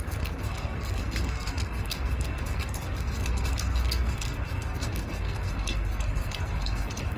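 Masked palm civet chewing ripe melon flesh, with irregular small wet clicks and smacks from its bites, over a low steady rumble.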